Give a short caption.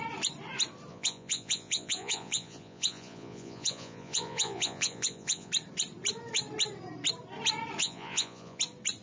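Siri-siri kecil bird calling.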